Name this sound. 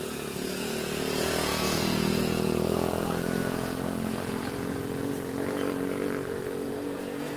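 vehicle engine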